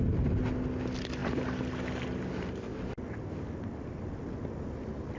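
Wind rumbling on the microphone, with a steady hum over it for the first three seconds that stops abruptly.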